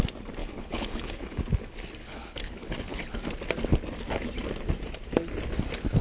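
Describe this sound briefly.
Mountain bike rattling and knocking as it is ridden fast over a rough dirt trail, with the rumble of tyres on dirt.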